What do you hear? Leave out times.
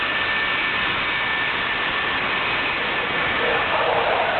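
F-4 Phantom jet fighters' J79 turbojets.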